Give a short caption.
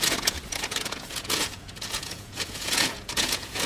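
Paper fast-food bag rustling and crinkling as it is handled, an irregular crackle throughout.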